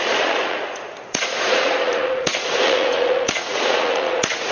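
Nagant M1895 revolver fired double action, five shots about a second apart, the first right at the start. Each shot trails a long fading echo. From the second shot on, a steel target rings with a steady tone between shots.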